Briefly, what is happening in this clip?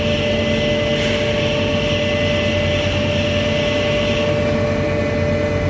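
Steady hum of a running concrete block production line: motors and hydraulics of the block machine and its rack handling system.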